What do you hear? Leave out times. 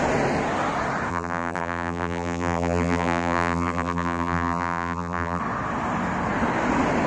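Road traffic on a street beside the sidewalk.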